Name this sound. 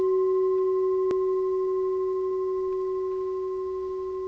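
singing bowl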